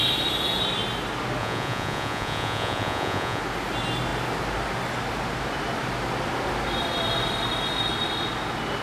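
Steady background noise with a low hum and faint high whistling tones that come and go.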